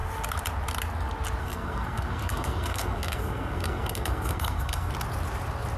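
North American porcupine chewing food close to the microphone: a quick, irregular run of crisp crunching clicks. A steady low rumble runs underneath.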